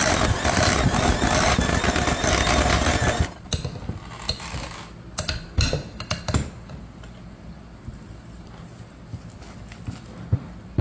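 Electric hand mixer running, its beaters whipping whipped topping into a cream cheese and peanut butter mixture in a glass bowl, then switched off about three and a half seconds in. A few scattered clicks follow, and near the end a quick cluster of sharp knocks, the loudest sounds here.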